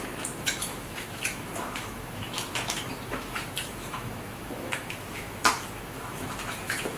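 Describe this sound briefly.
Boiled, sauce-coated shrimp being peeled by hand: faint wet crackles and clicks of shell coming away.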